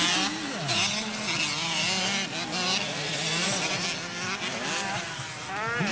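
Motocross bike engines revving, the pitch rising and falling again and again.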